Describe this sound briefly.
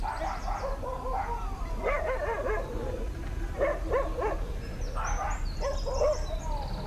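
Voices and a dog barking, with many short calls scattered through the first two-thirds, over a steady low rumble.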